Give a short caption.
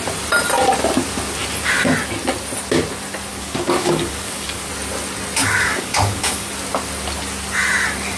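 A spoon clinking and tapping against a non-stick frying pan as chilli powder is added to diced potatoes. Over it, a bird calls a few times in the background.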